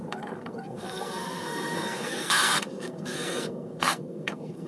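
Power drill driving tek screws up through the van's metal floor into the timber battens from beneath: a steady whine for about a second and a half, then a short loud harsh burst, a shorter second run and a brief burst near the end.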